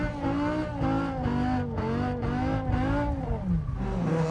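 BMW M5 E60 engine revving up and down in quick swings as the car is driven sideways on wet asphalt, heard from inside the cabin. The revs climb sharply near the end.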